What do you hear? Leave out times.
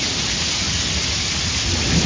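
Heavy rain pouring down in a steady hiss, with low rumbles of thunder rolling in several times.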